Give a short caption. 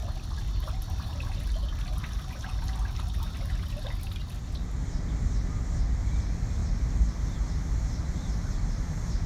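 Water from an ornate garden fountain falling in drops and thin streams into its basin: a dense, steady patter of small splashes over a low rumble.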